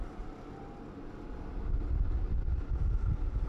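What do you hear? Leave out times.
Pneumatic-tyred road rollers running as they compact fresh asphalt: a steady engine drone with whining tones over it.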